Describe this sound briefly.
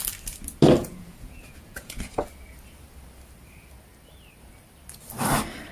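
Paper and card being handled: a rustling slide as a glued cardstock panel is lowered into place.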